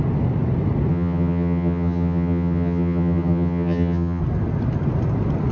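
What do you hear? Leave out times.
Steady in-flight cabin noise of an Airbus A350-900, its Rolls-Royce Trent XWB engines and the airflow over the fuselage making a loud, even rushing hum inside the economy cabin.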